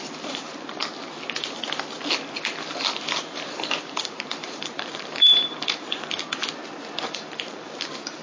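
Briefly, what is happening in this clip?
Plastic freeze-pop sleeves crinkling and crackling in irregular short bursts as they are handled and eaten from.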